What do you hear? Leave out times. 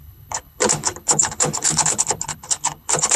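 Ice being scraped and cleaned out of an automatic chicken coop door's track, which is iced up and keeping the door from working.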